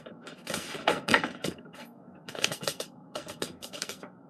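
Handling noise: a string of irregular clicks, knocks and rustles as the camera is picked up and moved, stopping near the end.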